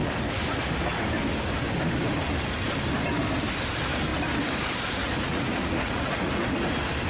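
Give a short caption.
Loaded coal hopper cars of a freight train rolling past close by: steady loud noise of steel wheels on the rails with clickety-clack over the rail joints, and a few faint brief squeaks.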